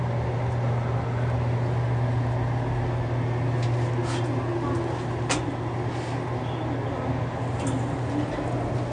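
Lift ride: a steady low hum with a few light clicks and one sharper knock about halfway through, and the lift doors sliding open near the end.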